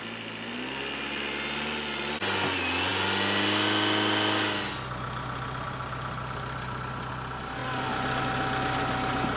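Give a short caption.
Kubota compact tractor's diesel engine working the front-end loader as it lifts a log, revving up and down.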